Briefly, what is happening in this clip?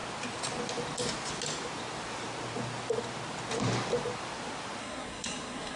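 Small hand tools such as pliers and wire cutters being picked up and handled: scattered light clicks and taps.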